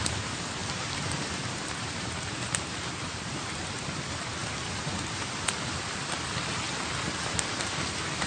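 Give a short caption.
Steady rain hiss mixed with the crackle of a fireplace fire.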